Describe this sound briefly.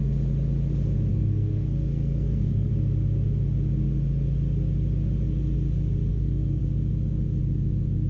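Zero-turn riding mower's engine running steadily at mowing throttle, an even, unchanging hum.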